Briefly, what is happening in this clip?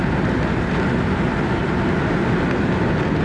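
Cabin noise inside a Boeing 757-200 with Rolls-Royce RB211 engines during touchdown and landing rollout: a loud, steady rush of engines, airflow and runway rumble.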